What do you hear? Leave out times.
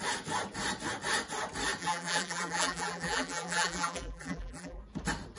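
Spear & Jackson back saw crosscutting a thin wooden strip by hand, in fast, even strokes.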